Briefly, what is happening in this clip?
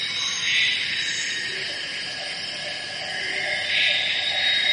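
Tropical rainforest morning chorus of insects, cicadas and birds: a constant high-pitched insect drone with a steady pulsing insect call underneath.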